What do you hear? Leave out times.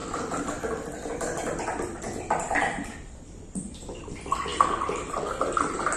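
Water poured from a plastic jar into two glass tumblers, one after the other.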